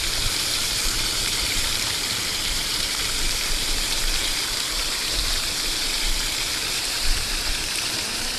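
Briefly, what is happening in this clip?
Wind buffeting the microphone: a gusty low rumble that swells and drops, with a few sharp clicks.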